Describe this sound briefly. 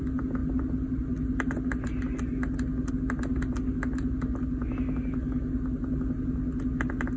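A 5.3 L V8 (LC9) in a 2013 GMC Sierra idling steadily shortly after a start, running rich because the ECM is misreading the fuel's alcohol content. Scattered light clicks of scan-tool buttons come over the hum as items are selected.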